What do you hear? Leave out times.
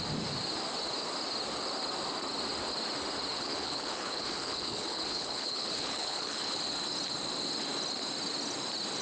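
Insects chirping steadily in a high, even drone.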